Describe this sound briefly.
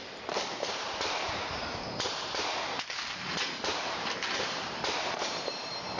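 A .40 caliber Glock 22 pistol fired fast from a Micro Roni carbine chassis.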